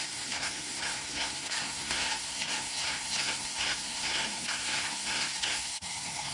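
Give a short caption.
Whizzer toy steam turbine with a sheet-metal can boiler running: a steady hiss of steam with a thin whine that slowly falls in pitch.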